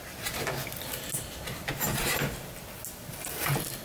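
Hands working a TV's plastic speaker box loose from the metal rear chassis: a scattered run of small clicks, taps and rustles of plastic and sheet metal, busier toward the end.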